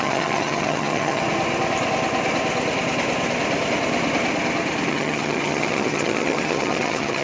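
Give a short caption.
Small belt-driven rice milling machine running steadily while milling rice, a continuous mechanical drone that does not change.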